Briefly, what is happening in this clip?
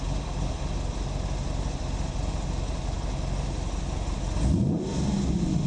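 2008 Holden Commodore's 6.0-litre V8 revved while the car stands still.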